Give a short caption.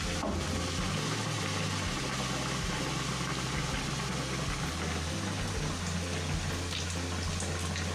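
Battered bread pakoda deep-frying in hot oil in a kadhai: a steady sizzle that sets in as the slice goes into the oil.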